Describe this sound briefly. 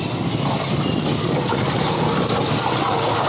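Steady din of busy street traffic: engines and motorcycles running.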